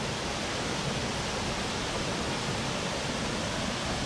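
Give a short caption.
Steady rush of a small waterfall and a stream spilling over boulders.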